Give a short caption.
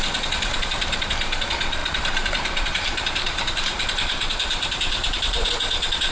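A small gas-fired live-steam garden-railway locomotive running, its exhaust chuffing in a rapid, even beat.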